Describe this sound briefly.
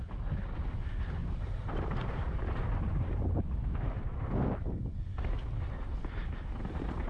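Wind buffeting the microphone of a mountain bike's action camera on a fast singletrack descent, over the tyres rolling on dirt. Frequent short knocks and rattles come from the bike over bumps and roots.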